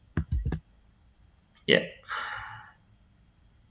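A quick run of computer mouse clicks in the first second, two of them louder with a dull thud, as the Excel window is split into two panes.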